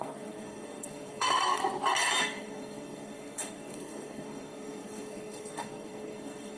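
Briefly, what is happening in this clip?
Dishes clattering as a plate and bowl are handled.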